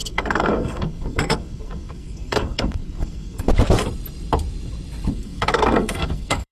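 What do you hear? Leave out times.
Metal parts clinking, knocking and rattling as they are handled.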